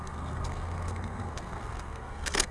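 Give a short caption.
Wind rumbling on a moving camera's microphone, with scattered sharp clicks and rattles from handling.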